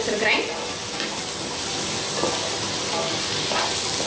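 Mushrooms and sliced onions sizzling as they fry in oil in a nonstick pan, stirred with a spatula, with a couple of light taps of the spatula on the pan. They are being sautéed until their raw smell is gone.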